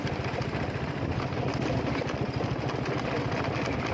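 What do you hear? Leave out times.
Motorcycle engine running steadily at low road speed, with a constant low pulsing and many small rattles and knocks from riding over a bumpy dirt road.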